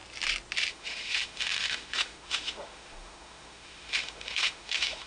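A knife shaving a long strip of wood in short, irregular scraping strokes, several in quick runs with brief pauses between.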